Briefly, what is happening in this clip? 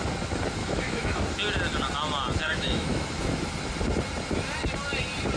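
Cabin noise inside an AC sleeper bus running at highway speed: a steady low drone of engine and tyres on the road, with occasional knocks and rattles from the body.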